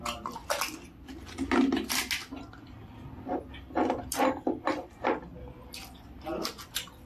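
Crisp fried pani puri shells being cracked open by a thumb and stuffed with filling scooped by hand from a ceramic bowl: a run of short, irregular crackles and clicks.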